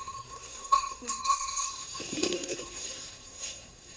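Buffalo being milked by hand: short squirts of milk into a steel pail, with a sharp clink about a second in and a few ringing metallic strokes after it. A brief low call, voice-like, is heard about two and a half seconds in.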